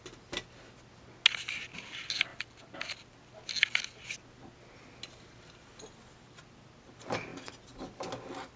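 Scale-model truck parts being handled and set down on a wooden table: irregular light clicks, taps and rattles in short clusters.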